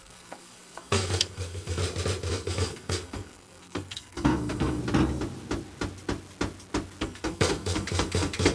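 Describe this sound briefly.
Drumsticks tapping on a drum kit in quick, light runs: two stretches of rapid strokes after a quiet start.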